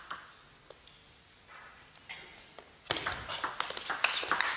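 Table tennis ball clicking off rackets and the table in a quick run of sharp taps, starting about three seconds in after a near-quiet pause.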